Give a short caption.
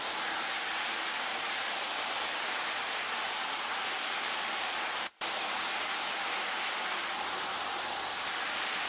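Hanta Systems automatic carpet washing machine at work: water jets spraying onto a rug under rotating scrub brushes, a steady rushing hiss with a faint steady hum from the machine.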